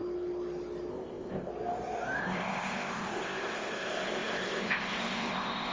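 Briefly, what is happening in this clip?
A dust collector starts.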